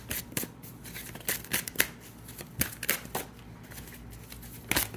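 Tarot cards being shuffled by hand: sharp card snaps and flicks come in several short irregular bursts.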